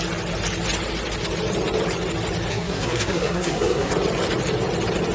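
Motorboat engine running steadily, a low even hum with a few held tones under a wash of noise.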